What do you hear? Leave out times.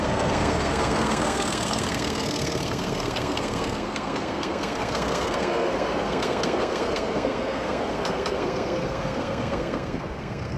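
NZR DE class diesel-electric locomotive under power as it approaches and passes.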